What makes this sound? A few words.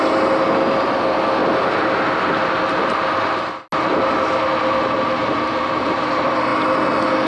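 electric bike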